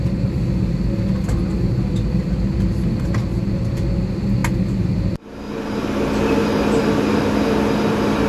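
Steady low rumble of an airliner cabin. About five seconds in it cuts off abruptly and gives way to the steady running noise of a subway train, with a constant low hum.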